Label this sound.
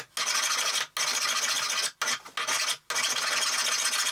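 file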